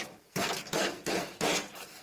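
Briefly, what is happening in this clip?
Kubota M5700 tractor hood and hood support clanking and rattling as the hood is lifted open and the support is worked loose.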